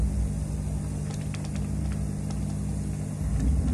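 A steady low hum with a few faint clicks.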